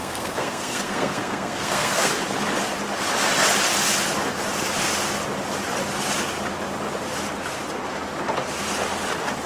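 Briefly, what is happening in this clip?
Small motorboat under way on choppy sea: a steady low engine hum under the rush of water along the hull.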